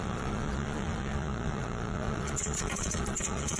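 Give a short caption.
Tow truck engine idling steadily, with scattered sharp metal clinks from wheel-strap hooks and a ratchet buckle.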